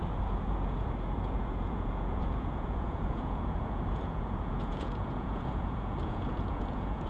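Steady low rumble of wind buffeting the microphone of a camera riding on a crane-hoisted load, with a few faint high ticks in the middle and later on.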